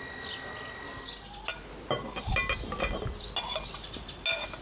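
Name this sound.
spoon and bowl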